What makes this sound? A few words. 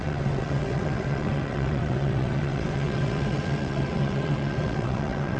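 tiller engine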